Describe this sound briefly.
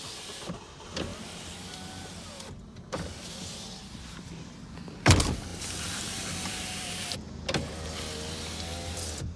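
2011 Toyota Prius power window motors running the door glass down and up in several runs, with short pauses between them.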